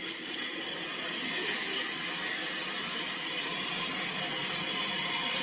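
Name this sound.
steam locomotive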